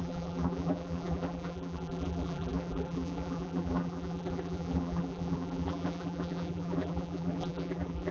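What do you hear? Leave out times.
Electric local train running along the track, heard from inside the leading car: a steady rumble of wheels on rail with scattered clicks over the rail joints.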